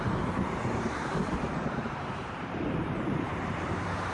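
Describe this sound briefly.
Steady rushing noise like wind on the microphone, with a faint low drone beneath it.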